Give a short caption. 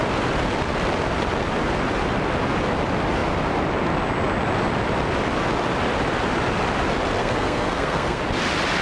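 Loud, steady wind rush over the onboard camera of an S800 Sky Shadow FPV flying wing in flight.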